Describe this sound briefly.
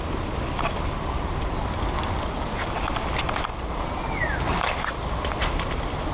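Leaves and twigs rustling, with scattered small snaps and clicks, as a dart snagged in a shrub is worked free by hand, over a steady outdoor background noise.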